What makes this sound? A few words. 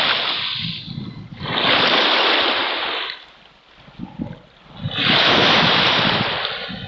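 ocean waves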